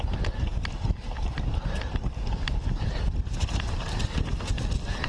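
Cyclocross bike ridden fast over bumpy grass, heard from a camera mounted on its handlebars: a steady low rumble with rapid, irregular clicks and knocks as the bike and mount rattle over the ground.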